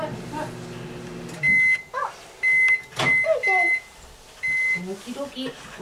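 Microwave oven humming steadily, then its hum cuts out about one and a half seconds in as the cycle finishes. A run of short, high end-of-cycle beeps follows, with a sharp click among them.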